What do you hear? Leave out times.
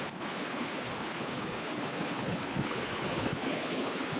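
Steady rushing of running water, with two short breaks.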